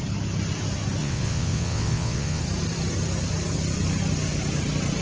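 Steady low hum of an idling engine, even in level with no revving.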